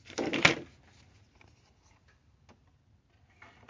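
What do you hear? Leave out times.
Scissors cutting thin white plastic sheet.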